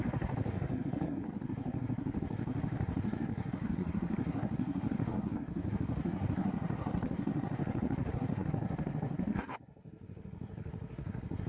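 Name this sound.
motorcycle engine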